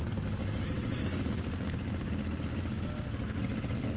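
ATV engine running at a steady, moderate speed while riding.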